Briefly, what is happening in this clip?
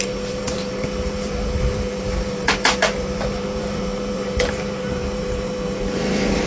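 Steady electrical hum with a constant mid-pitched tone, from bench equipment.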